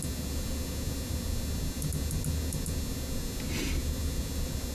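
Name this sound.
computer mouse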